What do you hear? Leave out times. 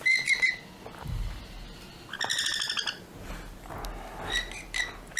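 Sun conure chicks calling during syringe hand-feeding: a series of short, rapid stuttering calls.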